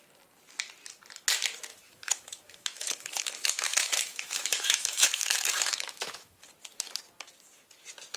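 Foil Pokémon booster pack wrapper crinkling as it is handled and opened. It is densest from about one and a half to six seconds in, then gives way to a few light ticks and rustles.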